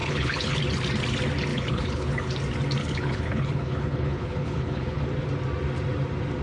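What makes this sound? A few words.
pouring water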